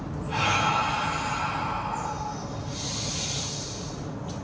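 A man's slow, deep breathing: two long breaths of about two seconds each, one after the other. They are deep belly breaths, with the breath out pushed through the throat.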